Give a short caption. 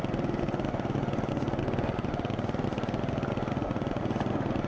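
Small motorcycle engine running steadily while riding, with a low rumble underneath.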